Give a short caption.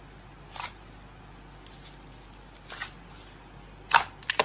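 Thick slime pressed and pulled apart by hand, giving a few soft sticky clicks and pops.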